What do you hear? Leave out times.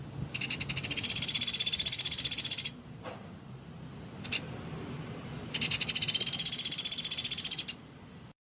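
Sunda pygmy woodpecker (pelatuk beras) calling in rapid, high-pitched rattling trills.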